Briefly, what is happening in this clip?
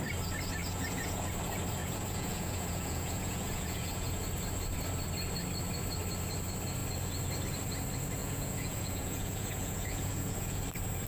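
Caterpillar 120H motor grader's diesel engine running with a steady low drone, growing slightly quieter as the grader moves away.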